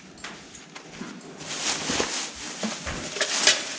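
Plastic trash bag and papers rustling and crinkling as they are handled, quiet at first and louder from about one and a half seconds in.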